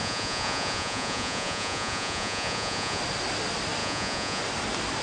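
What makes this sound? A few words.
water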